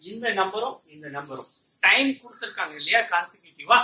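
A man speaking, explaining in short phrases, over a constant high hiss.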